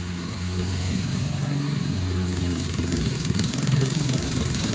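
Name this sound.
lawn mower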